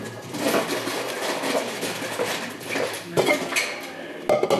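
Kitchen items being handled on a counter: rustling and light clatter, then two sharp knocks about four and a half seconds in.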